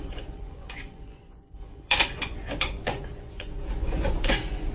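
A series of sharp clicks and knocks of hard objects being handled, with a cluster about two seconds in and more a couple of seconds later.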